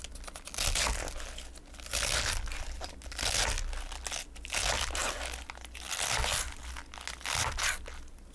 Sound effects > Objects / House appliances
cutting lettuce
Me cutting some romaine heart